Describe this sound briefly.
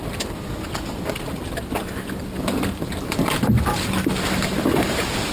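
Mangalica pigs eating watermelon pieces off the ground: wet chewing and smacking, with irregular crunches and snuffles.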